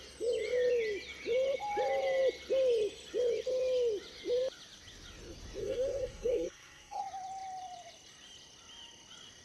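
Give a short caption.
A spotted dove cooing.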